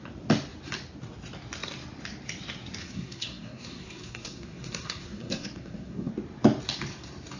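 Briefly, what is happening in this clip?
Small squares of card and paper rustling and shuffling as hands sort and stack them, with scattered light taps and knocks against the table.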